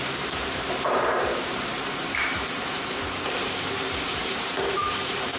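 Dried prawns, shallots and curry leaves frying in oil in a non-stick pan with a steady sizzle. A wooden spatula stirs the mix, with a couple of short scrapes about one and two and a half seconds in.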